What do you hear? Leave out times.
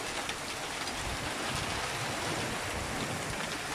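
Downpour of rain falling steadily during a thunderstorm.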